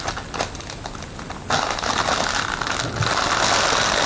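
Clear plastic packaging bag crinkling as a child's dress is pulled out of it. The bag is mostly quiet at first and crackles steadily from a little under two seconds in.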